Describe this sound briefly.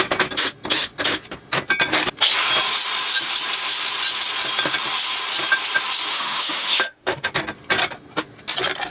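Metalworking sounds: steel parts knocking and clinking as they are handled.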